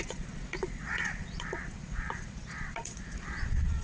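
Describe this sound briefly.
Crows cawing repeatedly, each caw short and harsh, mixed with a few sharp clicks of a wooden spoon against a clay cooking pot as onions are stirred.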